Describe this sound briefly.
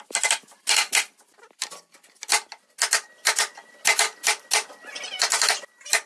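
Steel chisel cutting notches into a pine board, driven by a wooden mallet and pared by hand.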